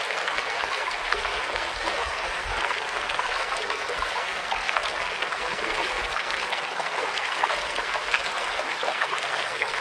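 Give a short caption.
Shallow brook running over rocks in a riffle close by, a steady rushing and gurgling.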